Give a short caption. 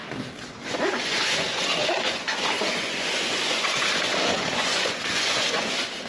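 A car floor mat being slid and pressed into place in the footwell: irregular scraping and rustling with many short crackles and light knocks.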